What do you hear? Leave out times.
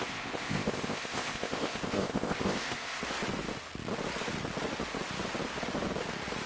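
Fireworks display in a dense, continuous barrage.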